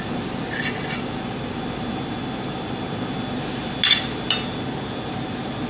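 Two sharp clinks, about half a second apart, of a metal spoon against a glass mixing bowl while baking powder is spooned in, over a faint steady room hum.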